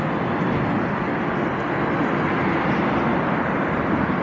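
Steady road and traffic noise heard while travelling along a busy city street.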